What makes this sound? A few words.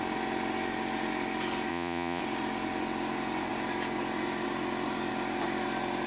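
compressed air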